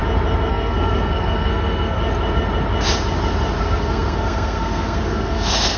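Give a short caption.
Class 66 diesel locomotive's EMD two-stroke V12 engine running with a steady drone as it moves slowly past.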